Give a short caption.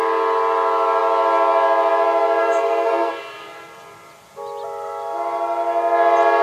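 Nathan AirChime K5LA five-chime locomotive horn sounding four blasts, the last one long and held.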